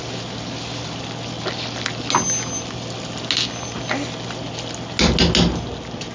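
A pot of mustard greens simmering in boiling water, with a faint steady hiss. A metal utensil clinks against the steel pot a few times, with three sharp knocks in quick succession about four and a half seconds in.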